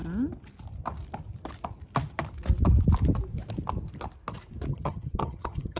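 An Arabian horse's hooves striking hard ground in a quick, uneven clip-clop as it is led along at a lively walk. A brief voice sounds near the start, and a low rumble comes about two and a half seconds in.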